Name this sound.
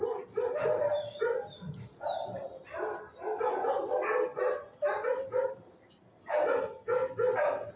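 dog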